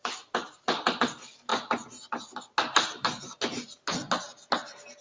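Chalk tapping and scratching on a blackboard as words are written, a quick, faint run of short strokes.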